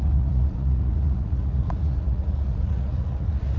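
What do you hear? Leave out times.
A ferry's engines running with a steady low drone, heard from the open deck.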